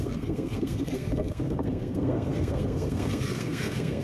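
Wind buffeting the microphone while riding a bicycle, a steady low rumble throughout.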